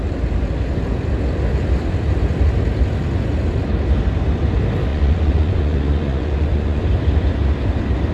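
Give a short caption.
Norfolk Southern 11Z intermodal freight train rolling across a concrete arch viaduct, heard as a steady low rumble with no horn or separate clanks.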